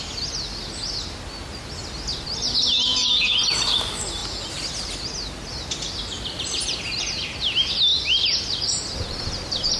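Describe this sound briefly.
Several wild birds chirping and singing, with many quick, overlapping chirps and sweeping notes.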